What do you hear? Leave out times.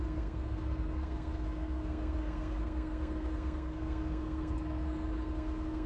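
Takeuchi compact loader's diesel engine running steadily as the machine drives along.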